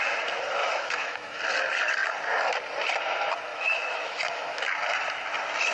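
Skateboard wheels rolling and scraping on concrete, with scattered clicks and knocks from the board, heard thin and tinny as it plays back through a camcorder's small speaker.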